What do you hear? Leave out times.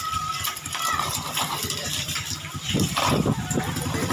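Hard plastic wheels of a toddler's ride-on toy car rattling as it rolls over a concrete street.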